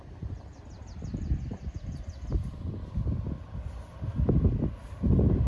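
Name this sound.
wind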